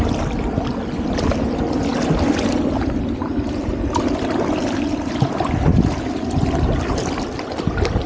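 Double-bladed paddle strokes dipping and splashing in river water beside an inflatable drop-stitch canoe-kayak, with water trickling off the blades between strokes.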